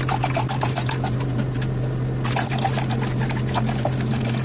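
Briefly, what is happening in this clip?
Silicone whisk beating milk into a mixture in a glass bowl: quick light ticks and patter against the glass as milk is poured in, over a steady low hum.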